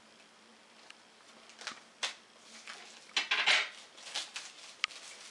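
A knife scraping and clicking against a cardboard iPad mini box as its plastic wrap is cut open, with a louder rustling stretch about three seconds in and a single sharp click near the end.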